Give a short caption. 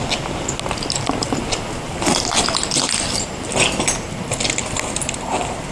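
Footsteps crunching on broken debris and shards.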